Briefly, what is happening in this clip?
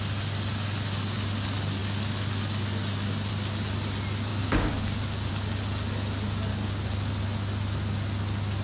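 Melted cheese sauce sizzling on a hot sizzler plate, a steady hiss over a steady low hum.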